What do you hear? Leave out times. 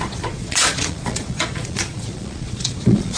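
Adhesive tape being pulled off the roll in several short rips, with egg-crate foam rustling as it is handled and taped down.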